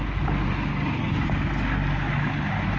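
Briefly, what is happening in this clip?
A steady low engine or motor hum under a broad, even hiss.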